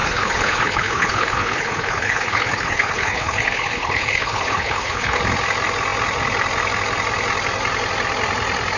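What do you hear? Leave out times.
1993 Ford F-250's 7.3 L IDI V8 diesel idling steadily while still warming up after a cold start, running smoothly like a healthy engine.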